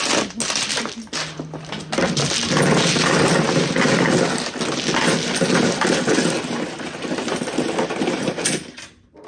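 Mahjong tiles clattering in a dense, loud rattle as a hand's tiles are swept into an automatic mahjong table. The clatter stops near the end, leaving a low steady hum from the table's mechanism.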